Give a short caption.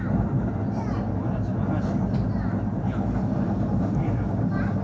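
Steady rumble of an ER9-series electric multiple unit running at speed, heard inside the carriage: wheels on the rails and the train's running gear, with a constant low hum.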